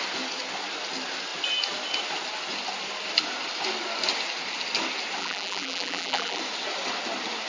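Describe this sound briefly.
Steady hiss of outdoor crowd ambience with faint voices, broken by scattered light clicks and rustles as crumpled paper is pressed onto and lifted off the wet spray paint.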